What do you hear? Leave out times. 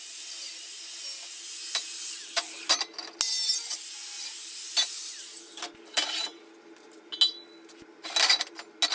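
Angle grinder cutting and grinding square steel tubing in several separate runs.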